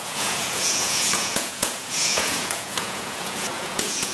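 Gloved punches and kicks smacking into focus mitts: about six sharp slaps, irregularly spaced, over gym background noise.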